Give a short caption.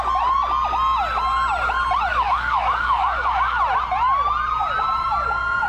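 Several fire truck sirens sounding at once: overlapping rising-and-falling wails.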